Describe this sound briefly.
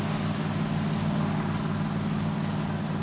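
A boat's engine running steadily: a low drone with an even throb, under a hiss of wind and water.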